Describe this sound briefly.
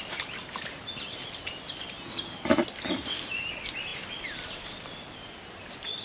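Small birds chirping in the background, short high calls scattered throughout.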